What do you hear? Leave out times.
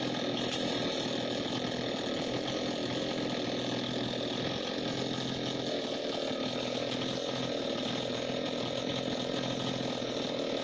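Petrol chainsaw engine idling steadily, not cutting, without revving.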